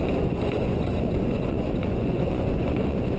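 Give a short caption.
Off-road race truck running hard at speed, its engine pitch rising and falling as the throttle is worked, under a dense low rumble of wind and terrain on a hood-mounted microphone.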